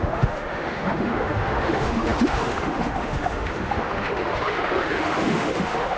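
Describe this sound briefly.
River water rushing and splashing.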